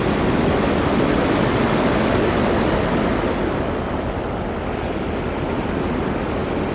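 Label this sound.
ocean surf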